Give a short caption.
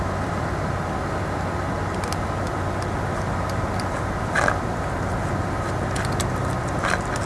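Cats eating dry kibble: a few scattered short crunches and ticks over a steady background hum.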